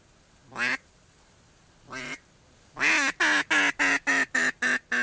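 Duck quacking, loud and close: two single quacks, then a quick run of about eight quacks in a row.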